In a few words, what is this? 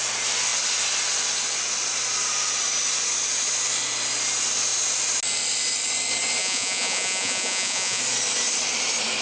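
table saw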